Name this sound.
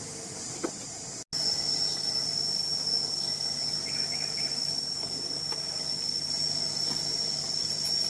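insect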